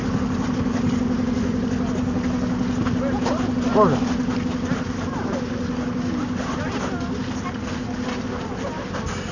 Szklarska Poręba, Poland - (896) Train ride
Binaural recording of a train ride from Szklarska Poręba Huta -> Szklarska Poręba Górna.
Recorded with DPA 4560 on Sound Devices MixPre-6 II.
17 February 2022, 14:15